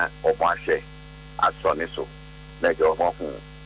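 A man talking in short bursts over a steady low electrical mains hum.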